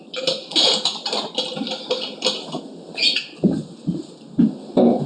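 Drinking from a water bottle: a run of small irregular sips, swallows and bottle noises, followed by a few footsteps thudding on the floor over the last couple of seconds.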